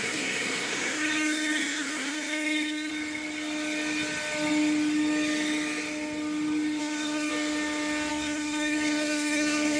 Sound effects > Other mechanisms, engines, machines
TOOLPowr-Samsung Galaxy Smartphone, CU Bauer 20V Leaf Blower, Blowing Sawdust Away Nicholas Judy TDC
A Bauer 20V leaf blower blowing sawdust away. No leaf elements.
away, blow, leaf-blower, Phone-recording, sawdust